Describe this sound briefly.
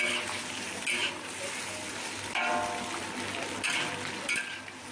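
Chicken wing stew with carrots and potatoes sizzling steadily in a wok. A metal spatula stirs it, clacking and scraping against the pan.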